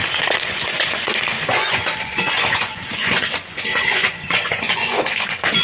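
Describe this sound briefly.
Small fish frying in oil in an aluminium kadai, sizzling, while a metal spatula scrapes and clinks against the pan as they are stirred and turned.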